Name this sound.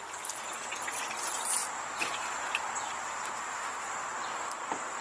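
pouring water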